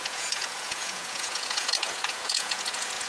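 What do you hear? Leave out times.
Small metallic clicks and taps, irregular and scattered, as steel bolts are handled from a cardboard holder and started by hand into the sump pan of an engine short block.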